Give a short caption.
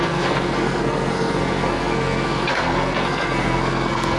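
JCB backhoe loader's diesel engine running steadily while it digs into a stone wall, with repeated short knocks and clatters of stone and steel throughout.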